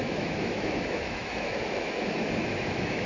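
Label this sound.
waterfall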